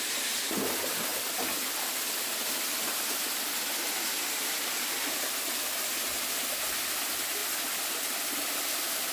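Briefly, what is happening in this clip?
Shallow forest stream running steadily.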